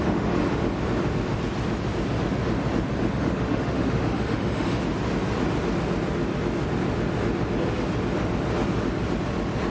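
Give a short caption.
Steady, loud low rumble of a Star Ferry's engine running as the ferry crosses, with a faint steady hum above it.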